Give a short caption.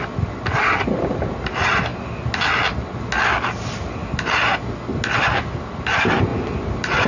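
Flat metal file rasping over the copper tip of an Ishi stick pressure flaker, resurfacing the tip.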